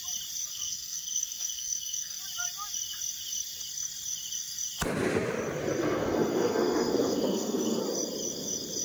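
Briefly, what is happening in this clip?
Crickets chirping in a steady, fast-pulsing chorus.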